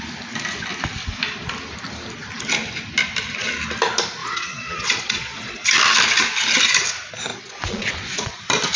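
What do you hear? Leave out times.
A puppy eating kibble from a stainless steel bowl: chewing and mouthing at the food, with the metal bowl clinking and scraping.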